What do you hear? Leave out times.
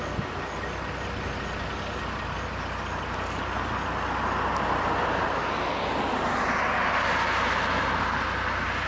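Road traffic going by.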